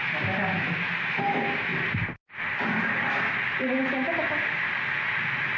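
Chopped onion and tomato sizzling in oil in a pan: a steady hiss, cut off by a short gap of silence about halfway through.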